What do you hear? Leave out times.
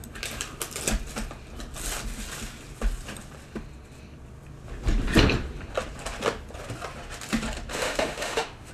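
Hands opening a sealed cardboard trading-card box and handling what is inside: scattered taps, scrapes and crinkles of cardboard and wrapper, with louder rustles now and then.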